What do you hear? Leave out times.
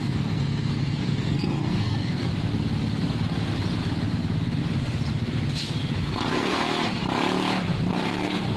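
Road traffic: motorcycle and car engines running as they pass, over a steady traffic hum.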